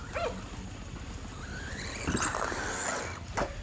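Electric RC truggy's motor whining and rising steeply in pitch as it accelerates, over a dog whimpering and yelping, with a sharp knock near the end.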